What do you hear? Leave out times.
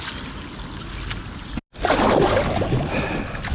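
Water splashing and trickling around a packraft and its paddle.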